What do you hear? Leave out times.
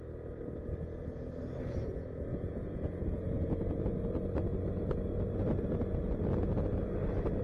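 Honda Vario scooter ridden along a road. It starts with a quieter low hum.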